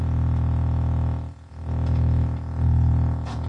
tube radio shortwave longwave noise low hum
Low hum noisy signal, captured on an old tube radio with a long antenna.